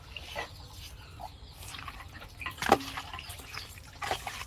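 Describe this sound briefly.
Raw fish pieces being handled and mixed by hand in a stainless steel bowl.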